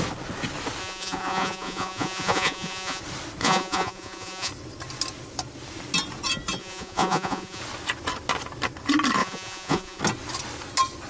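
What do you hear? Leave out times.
Small metal camping cookware being handled: a canister and mug clinking and knocking, with many scattered sharp clicks and a few short ringing taps.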